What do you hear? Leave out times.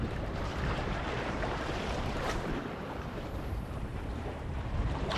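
Wind buffeting the microphone over the wash of choppy water.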